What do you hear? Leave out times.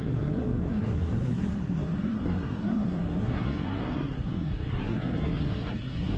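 Motocross bike engine running hard, heard from on the bike itself, its pitch rising and falling over and over with throttle and gear changes.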